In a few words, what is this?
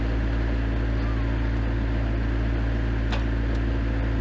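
skid steer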